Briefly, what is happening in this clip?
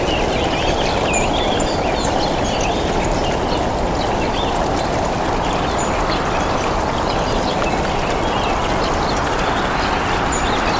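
Steady rushing wind and road noise from a camera travelling along a road, swelling and easing a few times, with faint short high chirps or ticks scattered through it.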